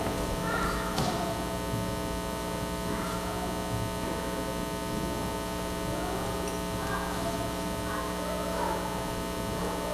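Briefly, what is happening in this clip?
Steady electrical mains hum, with faint, indistinct murmured voices now and then.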